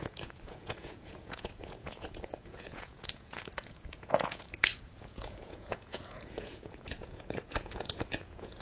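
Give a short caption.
Close-miked chewing and biting of soft matcha cream bread with a cream cheese filling: a steady run of small mouth clicks and soft crunches.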